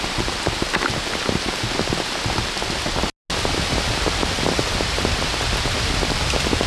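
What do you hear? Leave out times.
Steady rain falling, dense drops hitting close to the microphone.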